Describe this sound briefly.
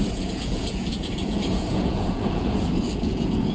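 A Milan tram passing close by on street track, its rumble growing louder as it draws alongside, with clicks of the wheels over the rails.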